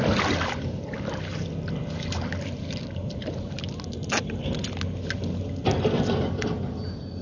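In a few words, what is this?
water splashing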